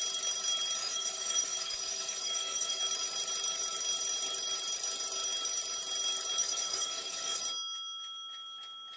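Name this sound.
alarm clock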